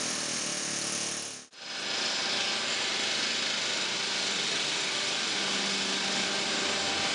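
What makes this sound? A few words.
air hammer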